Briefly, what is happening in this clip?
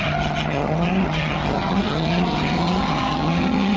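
Toyota drift car's engine revving hard.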